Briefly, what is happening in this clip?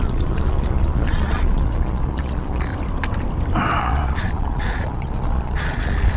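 Steady wind buffeting on the microphone and water lapping against a kayak hull, with scattered light clicks and knocks.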